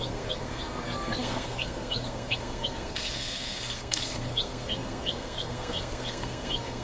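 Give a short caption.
Newly hatched chick peeping.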